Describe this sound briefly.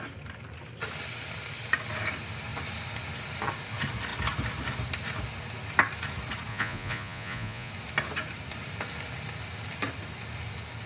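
Kitchen knife chopping a green bell pepper on a wooden cutting board.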